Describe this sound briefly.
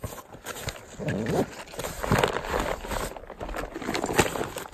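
Backpack fabric rustling and crinkling as the pack is closed and its straps are pulled tight, with scattered sharp clicks from the strap buckles.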